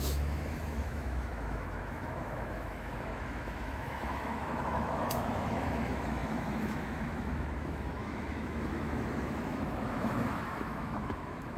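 Road traffic running steadily, with a vehicle passing and swelling loudest near the middle. Two brief sharp clicks, one about half a second in and one about five and a half seconds in.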